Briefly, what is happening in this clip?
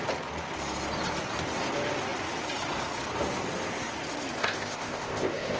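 Running noise from under a REO 6x6 army truck as it drives slowly over a rough, rocky track: a dense, steady drone of engine, drivetrain and tyres on stone, with occasional knocks and faint short squeaks.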